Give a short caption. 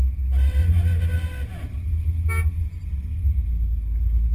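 Classic car driving, heard from a hood-mounted microphone: a steady low rumble of engine and wind buffeting.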